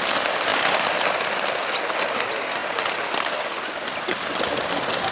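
Many chukar partridges fluttering and taking off together: a dense, crackly rush of wingbeats full of small clicks that starts abruptly.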